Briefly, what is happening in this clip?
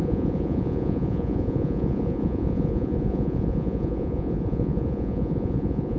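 Cabin noise of an Airbus A320-214 in flight: a steady low roar of its CFM56 engines and the airflow past the fuselage.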